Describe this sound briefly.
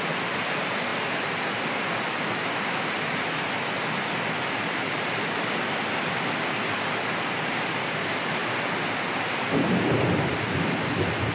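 Heavy typhoon rain pouring steadily onto the road and ground.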